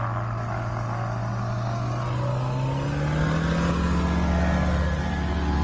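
Kitfox light aircraft's engine and propeller running close by as it taxis on grass. About three seconds in, the engine note rises and grows stronger as power comes on for the takeoff run.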